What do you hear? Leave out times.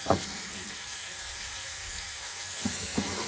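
Garlic, onion and sliced beef sizzling in sesame oil in a frying pan, with a wooden spatula knocking and scraping on the pan as it stirs.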